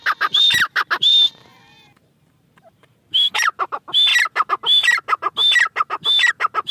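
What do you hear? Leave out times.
Grey francolin calling.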